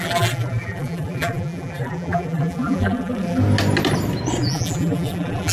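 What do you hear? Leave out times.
A hand saw ripping lengthwise through a vise-clamped block of Siamese rosewood, a dense hardwood, in quick, steady back-and-forth strokes.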